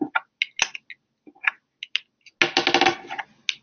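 Small plastic counting discs clicking as they are set into a plastic five-frame tray, a few separate clicks and then a quick cluster of clicks about two and a half seconds in.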